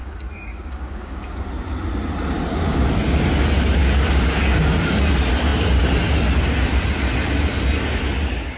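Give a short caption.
Electric passenger trains running over railway bridges: a steady low rumble of wheels on rails.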